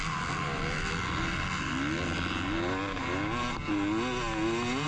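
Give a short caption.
Off-road motorcycle engine racing over a cross-country course.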